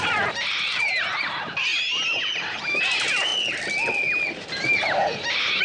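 Film sound of a flock of seagulls shrieking, many cries overlapping one after another, each bending down in pitch at its end.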